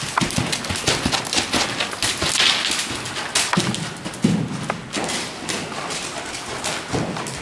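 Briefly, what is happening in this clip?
Horse trotting on sand arena footing, a run of soft, dull hoofbeats.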